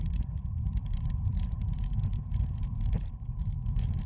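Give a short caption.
Wind and road noise on a bicycle-mounted camera riding at race speed in a pack: a steady low rumble with many small clicks and rattles.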